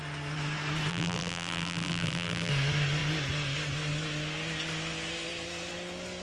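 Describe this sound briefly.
Rally buggy engine driving past.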